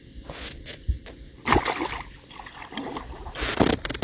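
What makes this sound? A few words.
fish splashing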